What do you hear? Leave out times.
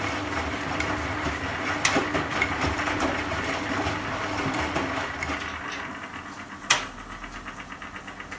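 Bendix 7128 washing machine turning its drum to tumble the load, the motor humming steadily with light clicks and knocks.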